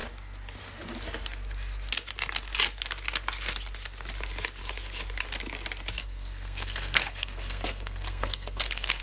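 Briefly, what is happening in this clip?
Gift wrapping paper crinkling and rustling as a wrapped present is handled and unwrapped, with dense, irregular crackles.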